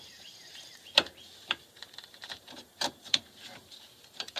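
Drum brake shoes and their hardware being worked onto the backing plate and into the wheel cylinder slots, giving short sharp clicks and knocks, about six in all, the loudest a little over a second in.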